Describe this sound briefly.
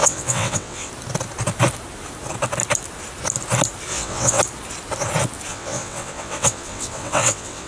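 A Survival Lilly APO-1 fixed-blade bushcraft knife shaving curls down a wooden stick to make a feather stick.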